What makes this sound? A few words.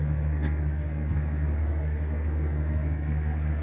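boat motor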